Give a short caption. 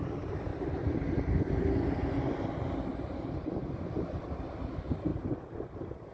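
City bus passing close by.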